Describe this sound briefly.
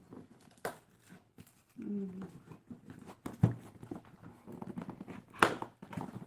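A cardboard shipping box being opened by hand: irregular crinkling, tearing and scraping of cardboard and packing.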